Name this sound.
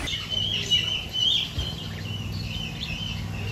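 bird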